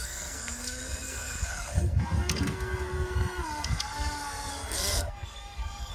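Electric motors of a Huina 1593 RC excavator whining as the boom, arm and bucket are worked, the pitch stepping up and down as each motion starts and stops. A short splash of water running off the bucket about five seconds in.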